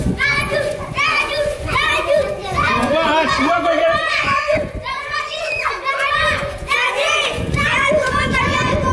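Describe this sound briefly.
Children's high-pitched voices in a kabaddi game.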